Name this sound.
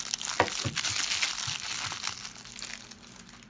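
plastic bag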